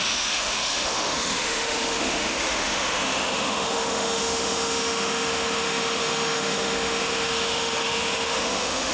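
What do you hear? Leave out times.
Craftsman 1700-PSI electric pressure washer running, its motor and pump giving a steady hum under the loud hiss of the water jet as it blasts dirt out of the edges and crevices of a car's bodywork.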